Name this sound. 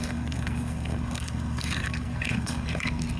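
dog chewing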